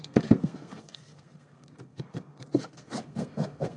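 Paper rubbing and rustling as a book page is folded and creased. There is a knock about half a second in as a steel ruler is set down, then about five short rubbing strokes from a bone folder pressing the crease near the end.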